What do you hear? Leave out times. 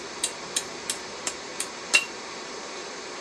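Hammer striking a red-hot metal rod on a small anvil.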